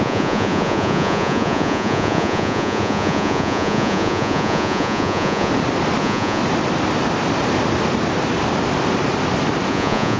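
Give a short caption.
Rhine Falls, a large river waterfall: whitewater rushing and churning over rocks in a steady, unbroken roar.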